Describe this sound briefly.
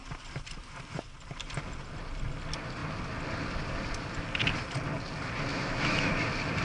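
Mountain bike riding a dirt trail.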